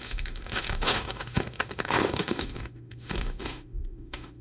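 Foil wrapper of a 2024 Prestige Football trading-card pack being torn open and crinkled: a dense run of sharp crackles for about three seconds, loudest just past two seconds in, then a few softer crackles.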